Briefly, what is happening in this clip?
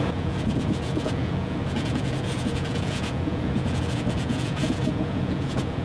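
Paintbrush strokes spreading water-based polyurethane inside a plywood drawer box: soft scratchy rubbing with occasional light taps, over a steady low hum.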